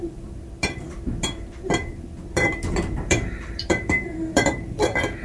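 A stirrer clinking irregularly against the inside of a glass jar of water, some taps leaving a brief glassy ring. The stirring dissolves oxalic acid crystals in the water, with clumps being pressed apart against the jar.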